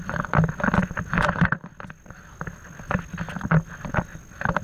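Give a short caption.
Constant irregular knocking, scraping and rubbing from a camera worn on the body while walking, with now and then a sharper tap.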